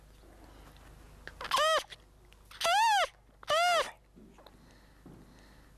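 Handmade shepherd's pipe (flauta de capolla) of pine wood, with a reed of bull-horn slivers bound over a small iron tube, blown in three short notes about a second apart. Each note rises and then falls in pitch. This is the first trial of the new reed: it already makes a sound, but no tune yet.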